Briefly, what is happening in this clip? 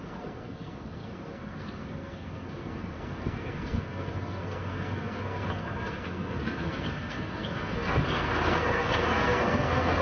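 Heavy trucks driving past on a rough, broken road with their diesel engines running, their bodies rattling and banging over the bumps.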